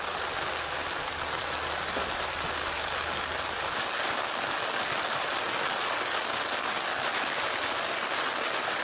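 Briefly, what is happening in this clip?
Steady rain falling and pattering on surfaces.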